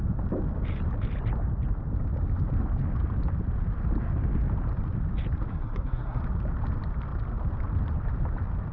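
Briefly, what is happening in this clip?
Steady wind buffeting the microphone of a camera on a moving surfski, over rushing water and the splash of the paddle blade. A few short ticks now and then, from water and rain hitting the deck and lens.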